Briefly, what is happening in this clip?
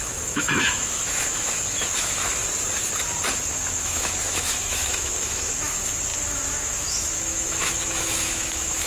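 Steady high-pitched insect chorus, with a few brief rustles and crackles of banana leaves being handled.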